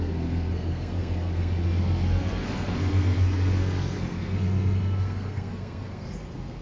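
Low, steady engine hum with a deep drone, swelling in the middle and fading away from about six seconds in.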